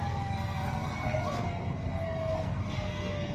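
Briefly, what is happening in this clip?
Fire engine sirens.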